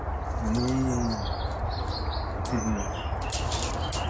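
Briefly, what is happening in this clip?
Outdoor ambience: small birds chirping on and off over a steady low rumble.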